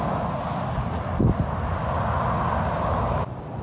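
Steady rush of Interstate 4 traffic passing by on the highway, with a brief low thump about one and a half seconds in. The noise drops off sharply near the end.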